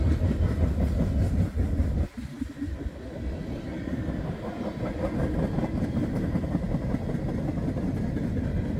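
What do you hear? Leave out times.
Freight cars of a long mixed freight train rolling past at track side: a steady rumble of steel wheels on the rails.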